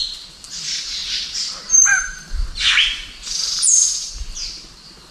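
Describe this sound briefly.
Several forest birds calling.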